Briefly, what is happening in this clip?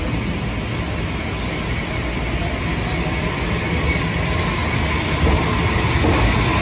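E493 series electric unit coupled with an EF64 electric locomotive running past at low speed. The running noise builds.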